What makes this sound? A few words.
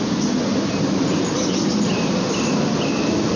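songbird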